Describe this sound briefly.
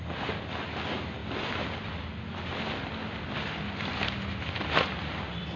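Ripstop tent fabric rustling and crinkling as it is handled and pulled about. There are many short scratchy swishes.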